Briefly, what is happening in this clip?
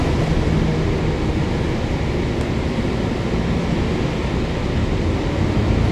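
Volvo B9TL double-decker bus cruising at speed, heard from inside: a steady drone from its six-cylinder diesel engine under tyre and wind noise.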